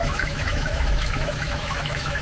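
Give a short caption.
Steady trickle of water falling from a concrete pipe into a shallow rocky pool, with a few soft low bumps.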